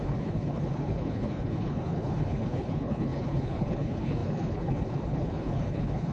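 Railway locomotive's diesel engine running steadily at about 430 RPM, not throttled up: a loud, even, low machine sound with no change.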